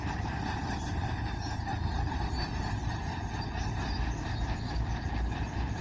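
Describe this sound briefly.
Diesel engines of heavy road-building machinery (vibratory roller and motor grader) running with a low rumble.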